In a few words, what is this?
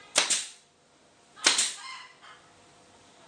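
nail gun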